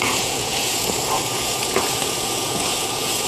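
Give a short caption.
Shredded cabbage frying in oil in a skillet, sizzling faintly as it is stirred with a wooden spatula, with a few light taps of the spatula on the pan.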